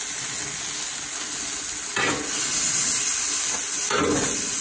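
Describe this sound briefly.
Birria tacos sizzling steadily as they fry on a Blackstone flat-top griddle.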